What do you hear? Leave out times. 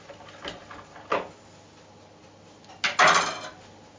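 Kitchen utensils knocked and clattered on a worktop.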